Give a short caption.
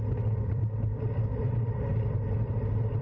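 Wind and road vibration on a handlebar-mounted GoPro Hero 2 camera while a bicycle rides along a paved path: a loud, steady noise with no letup.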